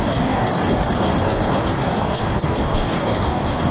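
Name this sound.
animal call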